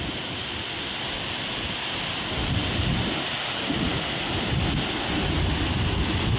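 Khambeswari waterfall, a tall cascade pouring down a rock face into a pool, rushing steadily. From about two and a half seconds in, low gusty buffeting on the microphone joins it.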